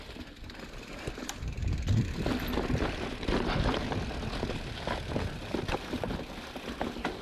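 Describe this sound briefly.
Giant Trance 29 full-suspension mountain bike ridden over leaf-covered singletrack: tyres crunching through dry leaves, with frequent clicks and knocks from the bike passing over roots and rocks.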